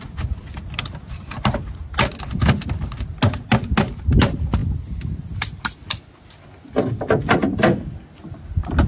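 Plastic engine cover on a VW TSI engine being pressed and knocked down onto its mounts: a run of sharp clicks and knocks. Near the end, scuffing and rattling as the bonnet is handled and lowered.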